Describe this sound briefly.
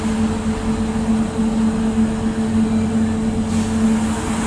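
The Van Hool AG300T trolleybus's auxiliary diesel engine idling steadily, heard from inside the passenger cabin.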